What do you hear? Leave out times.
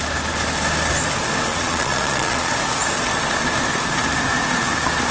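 Steady outdoor ambience.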